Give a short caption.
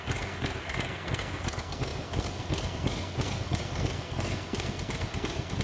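1949 Allard's engine idling steadily just after being started, an even, rapid beat of firing pulses.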